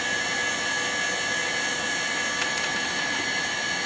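Quantum Bigfoot CY 5.25-inch hard drive spinning and writing zeros during a low-level format: a steady high-pitched whine with hiss. A few faint ticks come a little past halfway.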